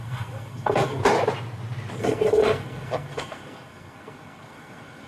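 Several sharp knocks and clatters, about a second in, again just after, and once more around two and a half seconds in, with some rustling between them, over a low steady hum.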